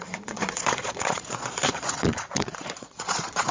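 Hands handling plastic blister packaging and toy trains: scattered irregular clicks, knocks and crinkles, with a brief hummed tone at the very start.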